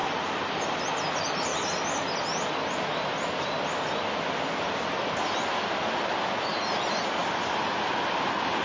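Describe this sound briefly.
Waterfall rushing steadily.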